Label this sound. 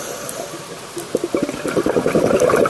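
scuba bubbles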